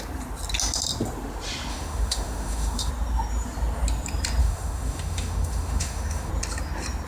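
Sparse small clicks and taps of batteries and plastic parts as AA batteries go into a handheld milk frother's battery tube and its plastic battery cap is fitted, with the sharpest click about half a second in.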